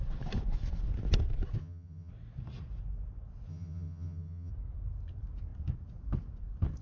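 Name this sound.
handling noise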